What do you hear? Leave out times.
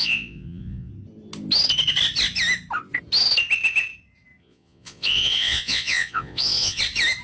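White-rumped shama (murai batu) singing.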